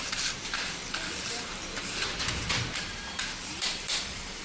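Metal spatula striking and scraping a flat iron griddle while chopping and gathering kothu parotta, sharp metal clinks at irregular intervals over a faint sizzle.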